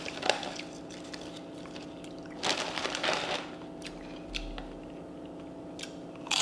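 Crinkly Doritos chip bag rustling as a hand rummages in it, twice, then a crisp crunch as a tortilla chip is bitten near the end.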